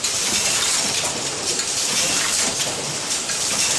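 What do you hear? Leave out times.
End-load cartoner running on a bottle packaging line: a loud, steady hissing clatter of mechanical and pneumatic motion, with a loose repeating pulse.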